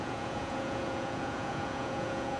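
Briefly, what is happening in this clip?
Large vertical turning lathe cutting a big metal ring: a steady machine whir with several held tones, the cutting tool throwing hot chips.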